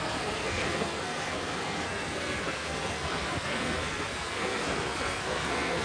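Muddy floodwater rushing steadily through an overflowing storm channel.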